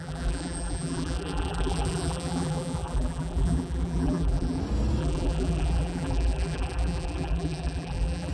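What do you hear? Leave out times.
Road traffic noise: a low, uneven rumble of passing vehicles.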